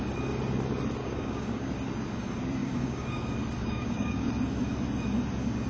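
Stampe-Vertongen SV-4 biplane's piston engine running steadily in flight.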